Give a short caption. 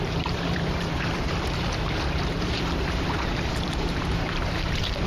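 Wind rumbling on the microphone over choppy water lapping at a kayak's hull.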